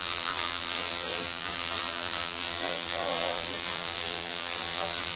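Aerosol can of high-tack gasket sealant spraying in one steady hiss.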